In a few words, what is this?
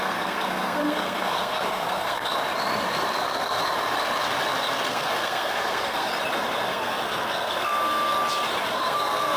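dump truck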